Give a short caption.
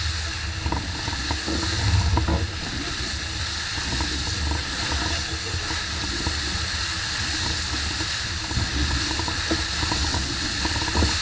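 Hobie 16 catamaran under sail: water rushing and spraying off the hull, with heavy wind buffeting on the microphone.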